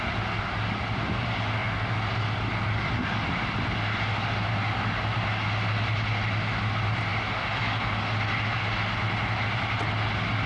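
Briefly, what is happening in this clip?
Three-engined jet airliner's engines running at low power before take-off, a steady roar with a low hum. Late on, a horn sounds a quick string of short beeps over it.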